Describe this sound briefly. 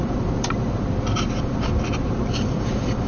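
Diamond painting coasters handled and shuffled against one another.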